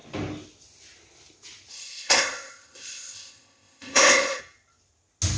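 Stainless steel cooking pot and its lid being handled: a few separate metal clanks and knocks, the loudest about three-quarters of the way through, one followed by a short metallic ring, and a dull thump near the end.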